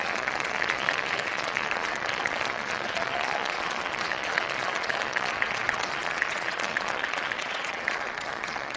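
Audience applauding: dense, steady clapping that starts to fade near the end.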